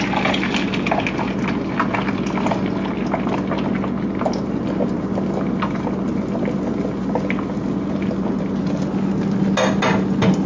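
Beaten eggs poured into hot fat in a steel frying pan, sizzling loudly at first and then settling into a steady sizzle with small crackles. A couple of sharp clicks come near the end.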